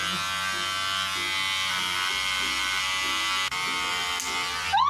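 Electric hair clipper running steadily with a low buzz as it cuts close at the side of the head, its guard set to 1. There is a short click about three and a half seconds in.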